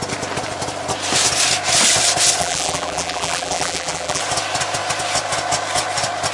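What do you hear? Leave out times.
Two-stroke snowmobile running steadily under way: a fast, even knocking pulse over a steady hum.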